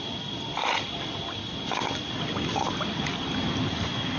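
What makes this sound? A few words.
water splashing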